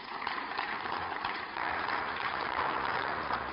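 A roomful of people applauding: dense, continuous clapping that swells towards the middle and thins out near the end.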